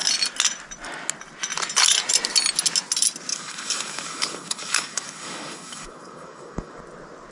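Climbing gear clinking: carabiners and quickdraws jangling on a climber's harness, mixed with scuffs of hands and shoes on rock, in irregular bursts. There is one sharp click about five seconds in, and it goes quieter near the end.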